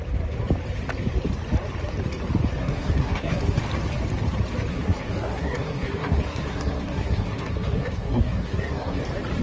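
Gusty wind buffeting the microphone: an uneven rumble that rises and falls throughout. Faint, distant voices come through about halfway in.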